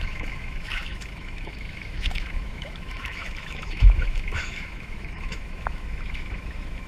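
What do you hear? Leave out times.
Sea water sloshing and lapping right at a camera bobbing at the surface, with scattered small splashes and clicks.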